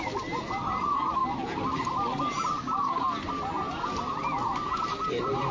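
Many caged zebra doves (perkutut) cooing at once, their calls overlapping into a continuous chorus.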